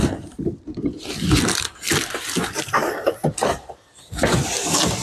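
A large cardboard box being dragged up and off a metal shipping crate: loud, irregular cardboard scraping and rubbing with scattered knocks, easing briefly about four seconds in.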